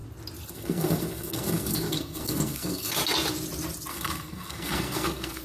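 Tap water running and splashing onto raw crabs as they are rinsed and rubbed by hand over a stainless steel sink, with irregular splashes and handling noises, loudest a little past the middle.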